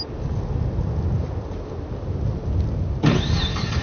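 Car engine starting and running with a low rumble, with a brief louder noise about three seconds in.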